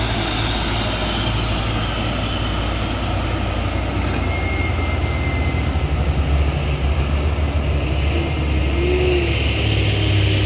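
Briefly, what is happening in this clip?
Heavy trucks' diesel engines running hard as they climb a steep hill road, passing one after another.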